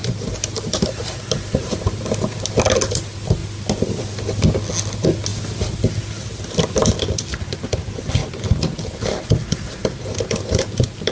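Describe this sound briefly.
Irregular small clicks and ticks of rubber loom bands being lifted off the plastic pegs of a Rainbow Loom with a crochet hook, as the finished figure is taken off the loom.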